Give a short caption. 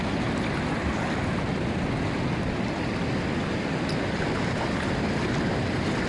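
Shallow surf washing steadily onto a sandy beach: a continuous wash of small breaking waves.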